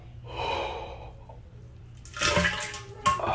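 A man breathing out a lungful of smoke: a faint breath about half a second in, then two loud, breathy rushes of exhaled air in the second half, the second starting abruptly.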